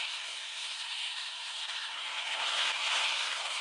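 A car's blown engine racing at high revs as it runs on by itself, a steady high-pitched note with a hiss over it. The pitch dips and climbs back once at the start and again about three seconds in.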